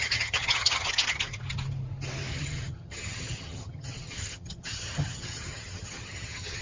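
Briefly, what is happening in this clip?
Aerosol spray-paint can spraying in long hissing passes.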